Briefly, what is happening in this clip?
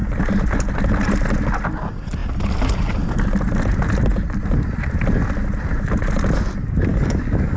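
Mountain bike descending a rocky dirt trail: tyres rolling over dirt and rock, with frequent knocks and rattles from the bike over the rough ground. Heavy wind buffeting on the bike-mounted camera's microphone.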